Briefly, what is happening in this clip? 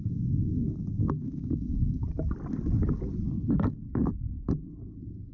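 Muffled low rumble of sea water surging over the seabed, heard through an underwater camera housing.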